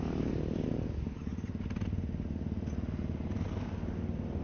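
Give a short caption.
Yamaha WR155R's single-cylinder four-stroke engine running steadily at low revs.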